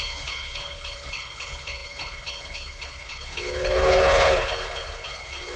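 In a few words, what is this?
steam whistle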